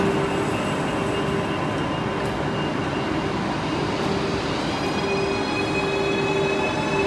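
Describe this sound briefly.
Renfe double-deck Cercanías electric commuter train pulling away from the platform.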